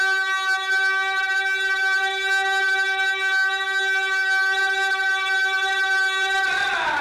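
A man's amplified voice holding one long, steady sung note, breaking off about six and a half seconds in into a falling chanted line.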